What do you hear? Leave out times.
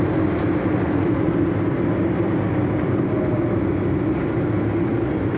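Steady engine and road noise heard from inside a moving vehicle, with a strong, even low hum.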